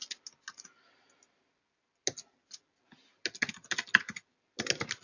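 Typing on a computer keyboard: quick runs of keystrokes, with a pause of about a second and a half early on before the typing resumes in short bursts.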